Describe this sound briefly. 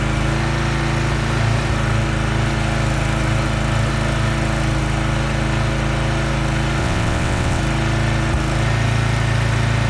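Small gas engine of a Huskee log splitter running steadily, its note shifting a few times as the splitter works through rounds.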